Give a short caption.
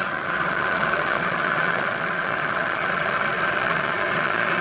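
Small hobby lathe running at full speed while a cutter takes small passes, turning a pool cue's ferrule and tip down to the shaft diameter.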